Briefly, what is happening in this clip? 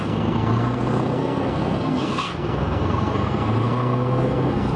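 Scania R620's V8 diesel running loud and steady under way, heard from inside the cab.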